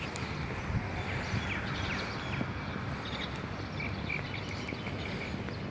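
Birds chirping faintly over a steady low background rumble.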